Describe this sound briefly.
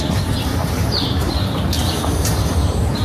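Outdoor city ambience.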